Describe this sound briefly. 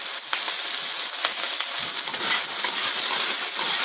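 Shrimp and diced onion sizzling in hot oil in a carbon steel wok, with a metal spatula scraping and clicking against the wok as they are stir-fried.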